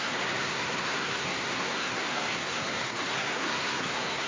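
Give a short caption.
Stick (shielded metal arc) welding: the electrode's arc crackling steadily on a vertical seam in steel plate, easing for a moment now and then.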